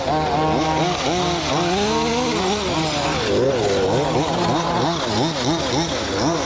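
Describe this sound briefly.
Two-stroke petrol engines of 1/5-scale RC cars running and revving up and down, their high buzzing pitches rising and falling and overlapping as the cars accelerate and slow around the track.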